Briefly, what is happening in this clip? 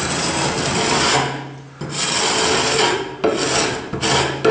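Small round-tipped steel trowel scraping along a crack in a plaster wall, opening it into a V down to the plaster.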